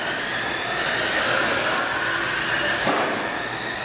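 Several radio-controlled oval race trucks running laps, their motors and drivetrains making a high-pitched whine that rises and falls in pitch as they pass. One sharp click about three seconds in.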